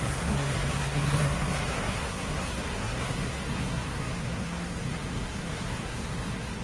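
Cars driving slowly through floodwater on a submerged road: a steady rush of water sprayed off their tyres, with the low hum of their engines underneath.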